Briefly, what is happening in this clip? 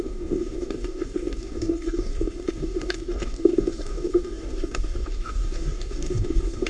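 Underwater sound picked up by a submerged camera over a coral reef: a steady muffled water rush with scattered faint crackles and clicks.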